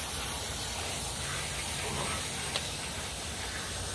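Water spraying steadily from a garden-hose spray wand onto a wet puppy's coat and a wooden deck, a constant hiss.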